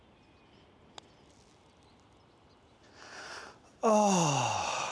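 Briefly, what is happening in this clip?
A golfer's putt.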